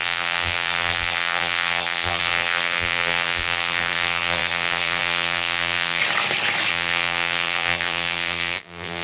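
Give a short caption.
Giant freshwater prawns sizzling in hot oil in a kadai.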